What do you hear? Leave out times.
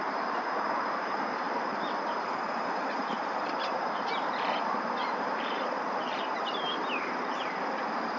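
Chinese grosbeaks (yellow-billed grosbeak) giving short, scattered chirping calls throughout, over a constant thin high tone and a steady hiss.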